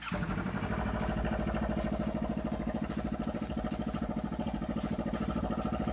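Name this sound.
motorcycle engine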